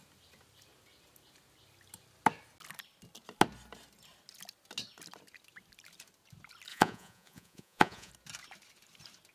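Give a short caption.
Cleaver chopping raw frog on a wooden chopping board.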